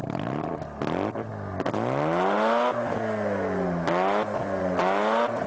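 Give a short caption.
1992 Mazda RX-7 FD3S's twin-turbo rotary engine heard through its Kakimoto exhaust, idling.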